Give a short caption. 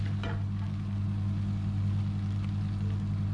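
Cheese-topped burger patties sizzling as they fry in a pan.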